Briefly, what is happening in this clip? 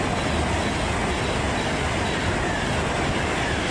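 Class 390 Pendolino electric train passing through at speed.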